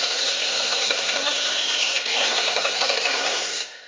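Cordless drill running a hole cutter through a steel exhaust downpipe, enlarging the hole for a lambda sensor boss. It gives a steady high cutting whine that sags briefly a little over one and a half seconds in as the cutter loads, then stops near the end.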